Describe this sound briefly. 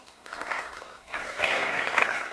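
Plastic Lego polybag crinkling as it is folded and crumpled in the hands.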